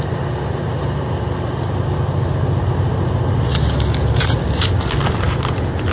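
A steady low rumble that grows a little louder partway through, with a few brief crinkles of a plastic zip bag of diamond-painting drills near the end.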